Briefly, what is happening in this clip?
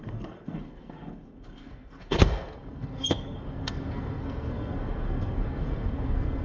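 A metal exit door banging open.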